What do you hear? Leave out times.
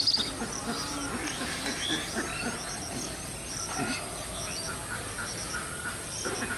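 Birds calling around a village pond.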